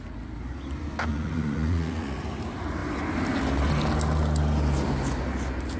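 A car driving past on the adjacent street, its engine and tyre noise building to the loudest point about four and a half seconds in and then fading. A single sharp click sounds near the start.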